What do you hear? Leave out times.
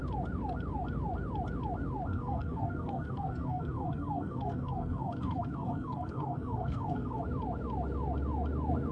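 Steady engine and road noise inside a moving car.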